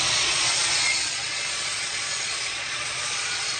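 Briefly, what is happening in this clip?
Angle grinder running against the steel of a car frame, starting suddenly, its high whine wavering in pitch, with stretches of rapid pulsing strokes later on.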